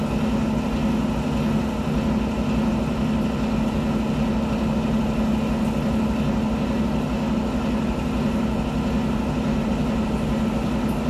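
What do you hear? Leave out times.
A steady, unchanging low mechanical hum, with fainter higher tones above it.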